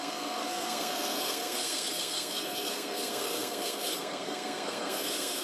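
Metal lathe turning down a brass workpiece, the tool bit taking a 40-thousandths cut: a steady rasping hiss of the cut over the lathe's running whine.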